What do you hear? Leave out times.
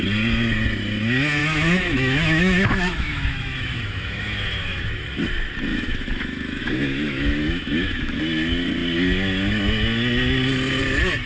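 Husqvarna 125 motocross bike being ridden hard over a dirt track, its engine revving up and dropping back again and again as the rider accelerates, shifts and slows. Clatter from the bike over the rough ground runs through it.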